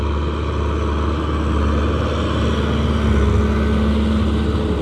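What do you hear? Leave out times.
Kubota M6040 tractor's diesel engine running steadily under load as it pulls a rotary tiller through the soil.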